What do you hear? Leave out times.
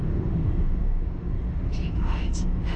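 Steady low road and engine rumble inside a moving car's cabin.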